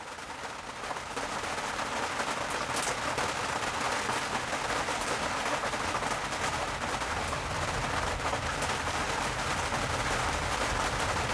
workum, het zool: marina, berth h - the city, the country & me: marina, aboard a sailing yacht
thunderstorm, heavy rain hits the tarp
the city, the country & me: june 28, 2011
Workum, The Netherlands, 28 June 2011, 21:54